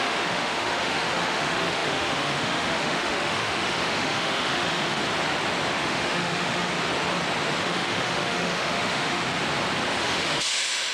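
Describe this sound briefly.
Steady, even rushing noise with a faint low hum underneath, from machinery in an enclosed train shed where an electric commuter train stands idling.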